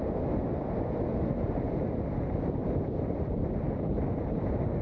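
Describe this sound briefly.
Steady wind rush over the microphone of an action camera on a moving motorcycle, with motorcycle and road noise underneath.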